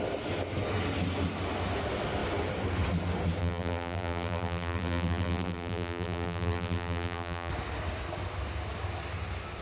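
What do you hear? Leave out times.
Siemens Desiro diesel multiple unit passing close by.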